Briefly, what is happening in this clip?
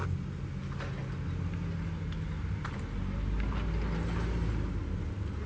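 An engine running steadily, its low hum shifting slightly in pitch, with scattered light clicks and taps.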